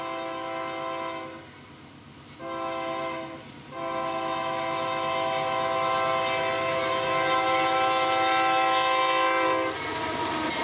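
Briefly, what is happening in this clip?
Union Pacific freight locomotive's multi-chime air horn sounding the grade-crossing signal: long, long, short, long, each blast louder as the train comes closer.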